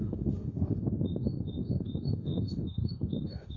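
A small bird repeats a high two-note chirp, about three notes a second, starting about a second in. Under it runs a loud, ragged low rumble.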